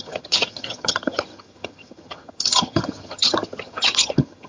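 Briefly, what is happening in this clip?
Close-miked chewing and mouth sounds of a person eating chicken leg curry and rice by hand.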